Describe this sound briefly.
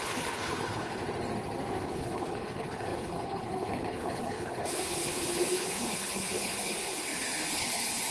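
Nishitetsu 5000-series electric train standing at the platform with its equipment running steadily.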